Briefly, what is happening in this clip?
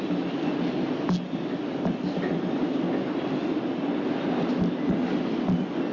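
Bombardier R142 subway car running at speed through a tunnel.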